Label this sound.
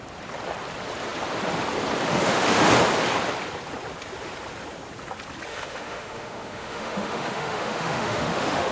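ocean waves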